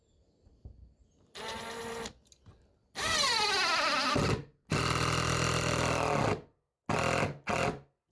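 Power drill driving a 3-inch deck screw into rough-cut lumber, in five runs: a short one, a longer one whose pitch drops steadily as the screw goes in, a long steady one, then two brief bursts near the end to seat the screw.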